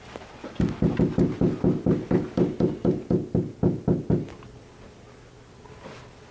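Knuckles knocking rapidly on a dorm room door: a run of about sixteen quick, even knocks, four to five a second, lasting about three and a half seconds.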